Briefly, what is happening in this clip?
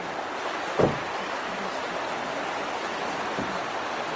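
Steady rush of a flowing river.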